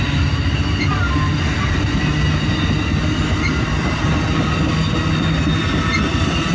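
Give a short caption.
Stainless-steel bilevel passenger train cars rolling past at speed: a steady rumble of wheels on rail, with a thin high ringing from the wheels above it.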